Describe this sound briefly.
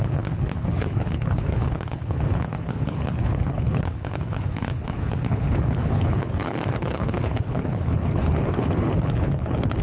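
Fireworks display.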